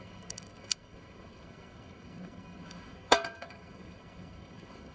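Roasted chestnut shells cracking as they are peeled by hand: a small sharp crack about a second in and a louder, ringing crack a little past three seconds. A creek flows steadily in the background.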